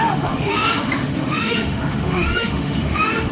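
A child's high-pitched voice calling out in about five short cries, over a background of other voices.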